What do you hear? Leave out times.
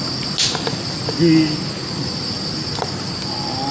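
Steady high-pitched insect drone over faint forest background.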